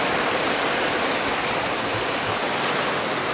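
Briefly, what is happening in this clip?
Sea surf washing over a rocky shore.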